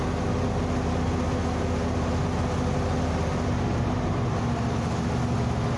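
A vehicle's engine running steadily while driving, heard from inside the cab. Its note shifts slightly about four and a half seconds in.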